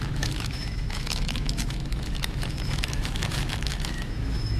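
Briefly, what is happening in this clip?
Crinkly plastic snack packet being squeezed and torn open by hand, a run of irregular crackles and rustles, over a steady low hum.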